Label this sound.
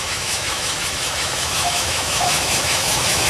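steam train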